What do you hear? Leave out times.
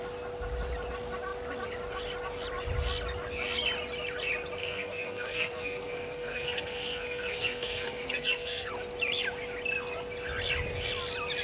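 Outdoor bird chorus.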